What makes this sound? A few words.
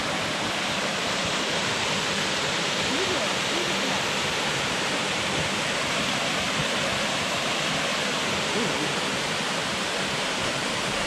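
waterfall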